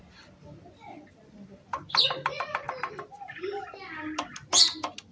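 Pistons of a Chevy 1.6 four-cylinder engine being rocked by hand in their bores, clicking rapidly against the cylinder walls in two short runs. The clicking shows the pistons have excessive play in the worn bores.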